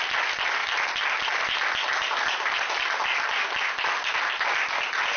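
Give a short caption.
Audience applauding.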